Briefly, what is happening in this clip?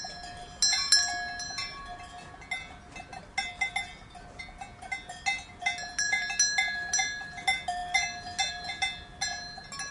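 Cowbells on grazing cows clanking irregularly as the animals move their heads, several bells at different pitches ringing over one another.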